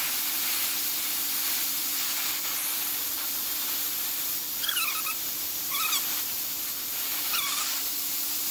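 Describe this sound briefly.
Handheld gas torch hissing steadily while its flame heats steel bicycle fork tubes. Short, high, squeaky whines recur in small clusters on top of the hiss, like an animal whimpering.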